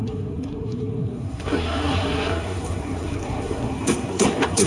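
Lathe running with a steady hum; a hiss joins about one and a half seconds in, and three sharp knocks come near the end, each about a third of a second apart.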